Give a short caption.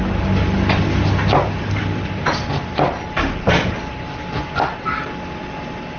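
A large kitchen knife slicing fresh ginger on a bamboo cutting board. The blade knocks sharply on the board at an irregular pace, with short pauses between slices.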